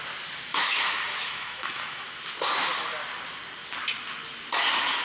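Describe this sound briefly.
Tennis balls being struck and bouncing.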